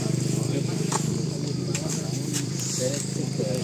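A motorcycle engine running steadily and fading away over the first three seconds, with people talking faintly in the background.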